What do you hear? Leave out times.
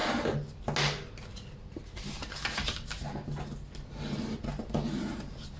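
Orange cardstock being folded along its score lines and creased with a bone folder: scattered paper rustles and scrapes.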